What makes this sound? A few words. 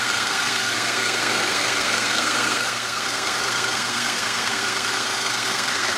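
lathe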